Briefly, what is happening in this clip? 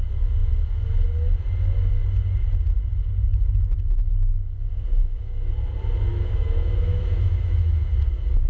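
A car driving along a road, heard as a steady low rumble of road and wind noise.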